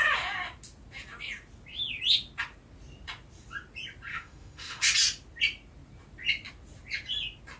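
Budgerigar chattering: a quick, irregular run of short chirps and warbling notes, some sliding up in pitch, broken by harsher scratchy squawks at the start and about five seconds in.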